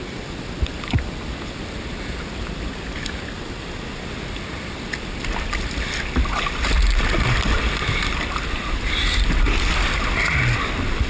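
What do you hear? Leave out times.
Kayak paddle strokes in a concrete culvert.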